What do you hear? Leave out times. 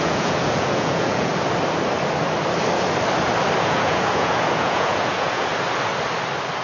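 Sea waves washing onto a shore.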